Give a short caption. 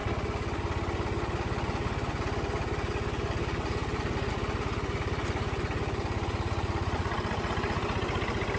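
The turbocharged diesel engine of a New Holland 3630 tractor runs steadily at low revs while the tractor is driven slowly.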